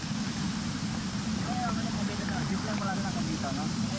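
Loud, steady rush of a waterfall heard from close by, with faint voices in the background.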